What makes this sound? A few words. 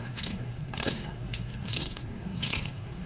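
knife cutting onion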